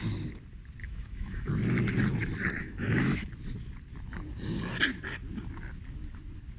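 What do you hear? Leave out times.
Raccoons growling at each other in several short, harsh bouts, squabbling over hand-fed peanuts: aggression around food.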